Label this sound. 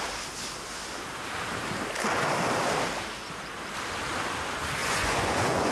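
ocean waves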